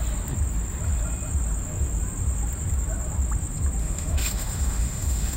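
Footsteps sloshing through shallow water, with a steady high-pitched trill of night insects throughout and a faint click about four and a half seconds in.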